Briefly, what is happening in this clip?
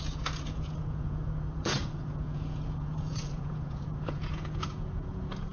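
Daisy Red Ryder spring-powered BB gun firing.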